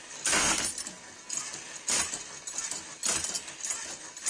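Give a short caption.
Battery-powered sugarcane bud cutting machine running.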